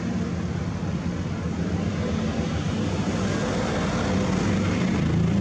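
Engine of a bucket truck running steadily, a low drone under a wash of even noise.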